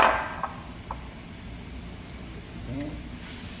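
A brief metallic clatter and clink of kitchenware against a cooking pan as chicken is tipped in, then one light clink about a second later.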